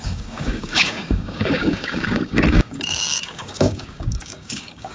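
Irregular knocks and bumps of handling on a fibreglass boat deck, the loudest near the middle. A brief high whine comes about three seconds in.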